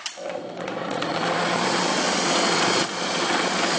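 Electric stand mixer's motor running at a steady hum, its twin wire beaters creaming sticks of butter in a glass bowl. It starts about half a second in.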